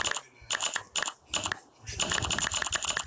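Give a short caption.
Quick runs of key-tap clicks from typing on a smartphone's on-screen keyboard.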